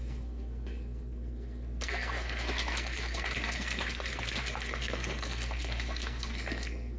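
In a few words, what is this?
polish bottle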